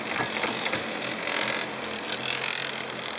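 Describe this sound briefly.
Chairlift haul rope and chair grip running over a lift tower's sheave wheels.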